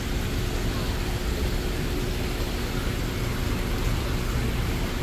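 Steady rush of moving water in a large fish pool, from a water outlet churning the surface, with a faint steady hum underneath.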